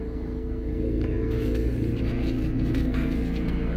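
A steady low hum made of several held tones, from a motor or machine running in the room, with a faint click about a second in.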